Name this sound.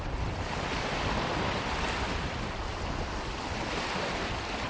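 sea waves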